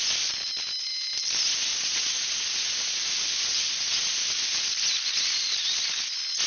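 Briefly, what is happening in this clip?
Steady high hiss of wind and road noise on a camera riding on a moving motorcycle, broken by a few brief dips in which short whistling tones sound.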